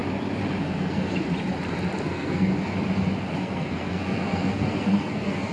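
Distant bass boat's outboard motor running hard across the lake, a steady low drone.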